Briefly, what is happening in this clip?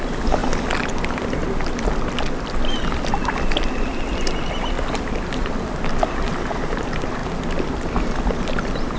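Small waves lapping, with frequent light splashes and clicks of water.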